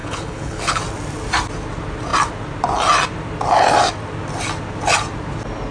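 A utensil scraping and stirring semolina and grated coconut around a non-stick pan: about seven short, irregular scraping strokes, the longest and loudest near the middle.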